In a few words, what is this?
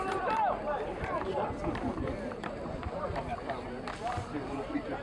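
crowd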